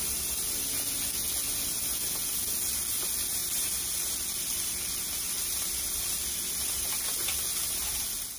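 Steak sizzling in a ridged grill pan, with a pat of butter melting on top: a steady frying hiss that cuts off suddenly near the end.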